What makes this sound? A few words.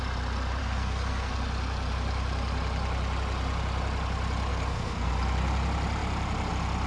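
tractor engine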